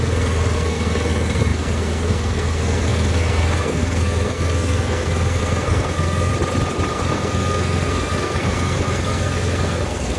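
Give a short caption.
Auto-rickshaw (tuk-tuk) engine running, heard from inside the open passenger cab as a steady low drone over road noise.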